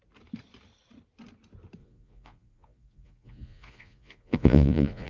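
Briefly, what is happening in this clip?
Rummaging and handling noise: scattered clicks, taps and knocks of objects being picked up and moved, likely plastic disc cases.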